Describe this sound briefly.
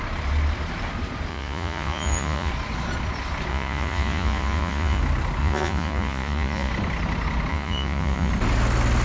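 Heavy diesel dump truck engines running.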